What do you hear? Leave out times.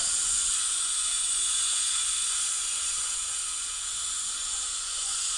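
Steady high hiss, even throughout.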